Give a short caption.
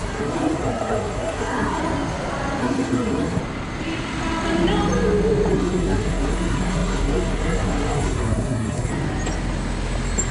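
Busy city-street traffic heard from a bicycle.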